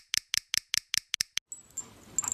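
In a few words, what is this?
clicks, dog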